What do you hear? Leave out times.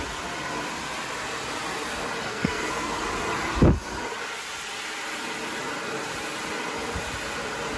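Hand-held hair dryer running steadily, blowing air through long hair wound on a round barrel brush.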